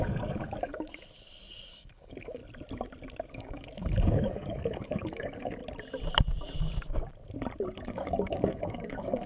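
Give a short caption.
Water sloshing and splashing against a GoPro in its waterproof housing at the surface, with scattered sharp clicks.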